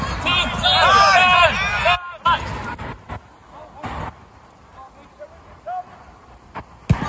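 Voices shouting across a football pitch, then a quieter spell, and near the end a single sharp thud as the goalkeeper kicks the football upfield.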